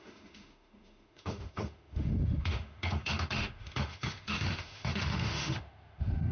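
Baking paper crinkling and a metal baking tray clattering and scraping as a tray of puff pastries is handled at the oven, for about four seconds. Near the end a steady low rumble starts.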